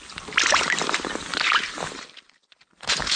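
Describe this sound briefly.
Wet slush crackling and water sloshing close to the microphone as a caught fish is handled on the slushy ice at the edge of an ice-fishing hole.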